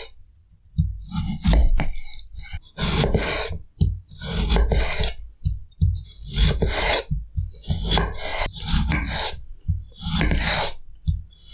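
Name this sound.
knife slicing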